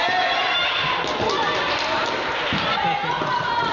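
Floorball play on an indoor court: sharp clicks of plastic sticks and ball on the hard floor under shouting voices of players and spectators, which swell about half a second in.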